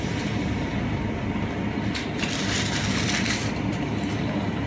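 Steady low hum of a grocery store's freezer case, with a rustle of frozen goods in plastic bags being handled from about two to three and a half seconds in.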